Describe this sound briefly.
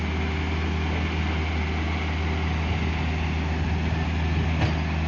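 Tracked skid steer loader's engine running steadily, its level rising and falling a little as the machine works.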